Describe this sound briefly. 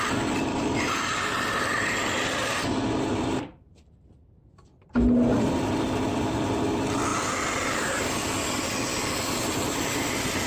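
Band saw running steadily, its blade cutting a thin walnut blank along a curved outline.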